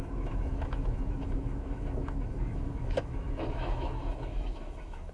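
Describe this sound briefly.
Dashcam car's in-cabin driving noise: a steady low rumble of engine and tyres.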